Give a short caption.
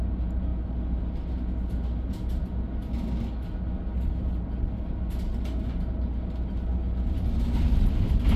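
Inside a moving bus: steady low rumble of the drive and road.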